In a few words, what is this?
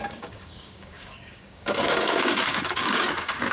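roasting tray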